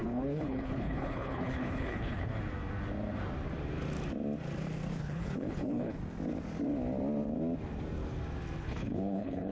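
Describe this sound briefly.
Enduro dirt bike engine heard close up from the rider's own bike, revving up and dropping back again and again as it is ridden hard over the track.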